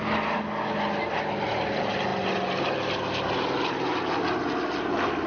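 Douglas Dakota (C-47) flying low past at about 175 mph: the steady drone of its two Pratt & Whitney Twin Wasp radial engines and propellers, with the pitch falling slightly as it goes by.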